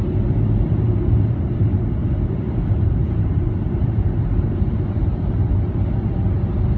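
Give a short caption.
Steady low rumble of road and engine noise heard from inside a car's cabin as it drives along a highway.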